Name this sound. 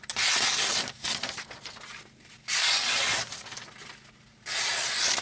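paper slicing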